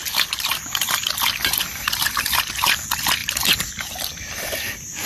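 Dog lapping water from a collapsible bowl: quick, irregular wet laps and slops, thinning out near the end.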